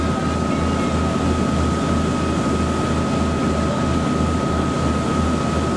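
A boat's engine running steadily under way. It makes a low throb that pulses about three times a second, with a steady high whine above it, over the rush of wake and wind.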